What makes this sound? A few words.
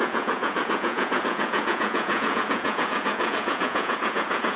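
steam locomotive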